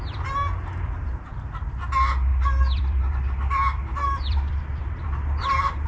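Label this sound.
chicken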